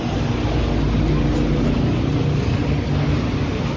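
Busy city street traffic: cars running past in a steady mass of engine and tyre noise.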